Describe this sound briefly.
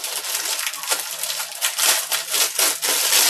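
Plastic packaging crinkling and crackling in irregular bursts as it is unwrapped by hand.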